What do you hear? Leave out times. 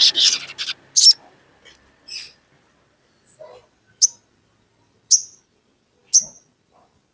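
A caged sunbird calling.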